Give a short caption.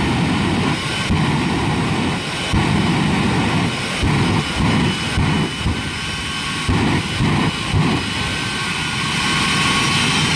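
Jet engine of a jet-powered fire truck running, a steady high turbine whine over a heavy rush of exhaust that surges and eases, as its blast sets a car burning.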